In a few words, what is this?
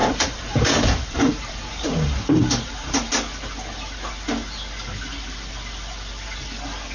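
hose water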